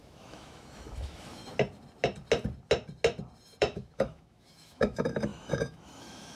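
Honda GL1000 Gold Wing brake disc being worked loose and lifted off the wheel hub: a run of sharp metallic clinks and knocks, about a dozen, from about one and a half to five and a half seconds in.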